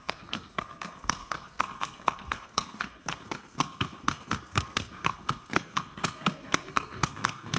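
Hooves of a young Colombian criollo stallion striking stone paving in a fast, even clatter, about five or six hoofbeats a second, as it trots in a collected, short-stepping gait.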